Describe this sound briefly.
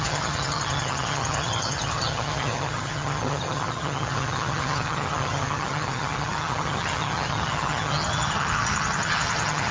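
Outdoor background.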